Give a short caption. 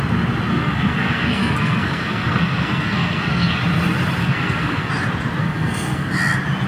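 Crows cawing outdoors.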